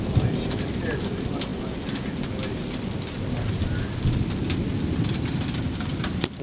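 Heavy rain falling, drops striking as many sharp ticks over a steady low rumble from the storm. A man's voice starts near the end.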